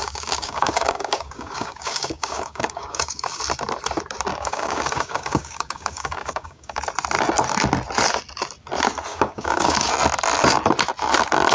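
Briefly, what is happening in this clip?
Cardboard and clear plastic packaging of a Matchbox toy-truck five-pack being handled and worked open.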